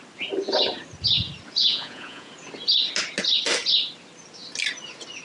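A few sharp taps and cracks as an egg is broken open with a metal utensil, the loudest about two-thirds of the way through. Short high bird chirps repeat throughout.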